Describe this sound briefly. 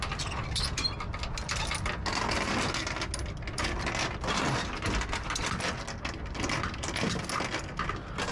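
Steel transport chain clinking and rattling, links knocking together and against a metal trailer deck, as it is pulled and hooked onto a lever chain binder by gloved hands.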